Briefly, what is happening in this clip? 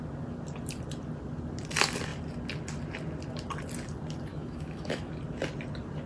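A person biting into a crispy rolled tortilla.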